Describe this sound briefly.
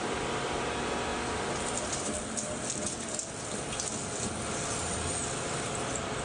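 Tormach Slant-Pro CNC lathe running: the spindle turning and flood coolant spraying while the tool cuts a metal wheel. The noise is steady.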